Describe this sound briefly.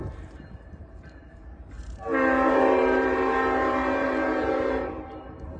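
Leslie RS5T five-chime locomotive air horn sounding a series of blasts for a grade crossing.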